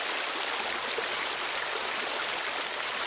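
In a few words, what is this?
stream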